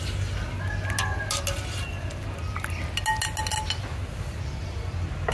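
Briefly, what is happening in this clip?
Metal clinks of a wire-mesh strainer knocking against a stainless-steel soup pot as aromatics are scooped out of the broth. There are scattered single ringing clinks.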